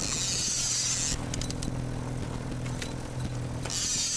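Boat motor running steadily at trolling speed, a constant low hum. Two bursts of hiss break over it, one at the start lasting about a second and another near the end.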